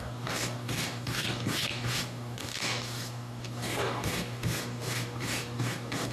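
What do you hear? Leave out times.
Fingers rubbing damp photocopy paper on a glued image transfer, in quick repeated scrubbing strokes that roll the softened paper fibres off and leave only the ink.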